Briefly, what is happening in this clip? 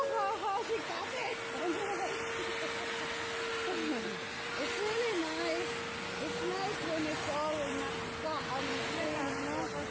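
Electric lawnmower running with a steady whine under people talking and laughing.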